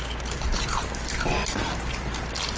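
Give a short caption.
Honey-glazed fried chicken being bitten and chewed close to the microphone: scattered small crunches and clicks at a low level.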